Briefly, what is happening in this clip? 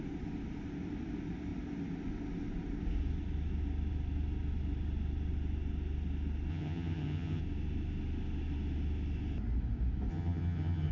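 Barcelona Metro train in an underground station: a steady, loud rumble of wheels and motors, with a thin whine that falls slightly as the train slows into the platform.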